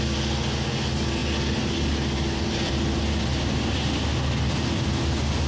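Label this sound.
diesel train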